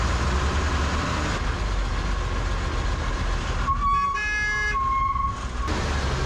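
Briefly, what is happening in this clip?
MSRTC bus on the move, its engine and road noise a steady low rumble.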